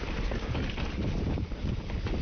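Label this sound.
mountain bike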